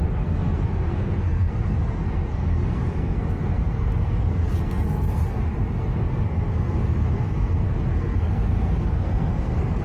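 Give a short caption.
Steady low rumble of a car driving at motorway speed, engine and tyre noise heard from inside the cabin.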